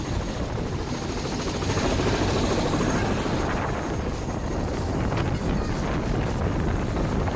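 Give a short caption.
Turbine tour helicopter running on the helipad close by: steady rotor noise with a thin, high turbine whine held over it.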